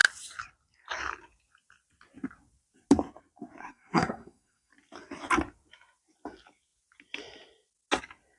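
Hands working in a bait bucket: irregular short rustles and scrapes mixed with sharp clicks and knocks, the loudest click about three seconds in.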